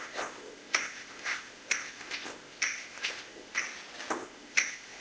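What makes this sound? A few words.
clicking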